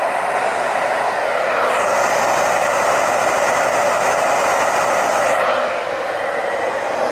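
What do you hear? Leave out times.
Hand-held hair dryer blowing steadily over wet poured acrylic paint.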